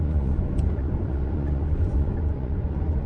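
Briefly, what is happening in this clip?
Steady low rumble of a car on the move, tyre and engine noise on the road.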